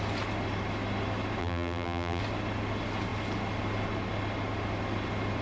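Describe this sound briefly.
Well-drilling rig's engine running steadily while it pumps water out of the new well.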